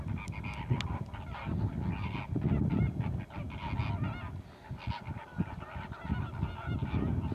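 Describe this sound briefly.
A flock of greater flamingos calling: many goose-like honks and gabbling calls overlapping without pause, with bouts of low rumbling underneath.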